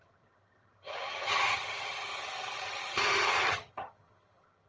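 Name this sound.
electric polisher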